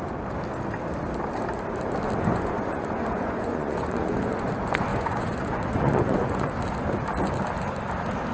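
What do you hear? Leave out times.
Wind buffeting a bicycle-mounted action camera's microphone while riding, over the rumble of bicycle tyres on brick paving and traffic on the road alongside.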